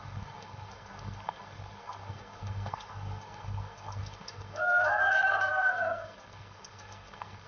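Cat lapping milk from a bowl: faint, quick wet clicks. About four and a half seconds in, a single drawn-out call, held at one pitch for about a second and a half, is louder than the lapping.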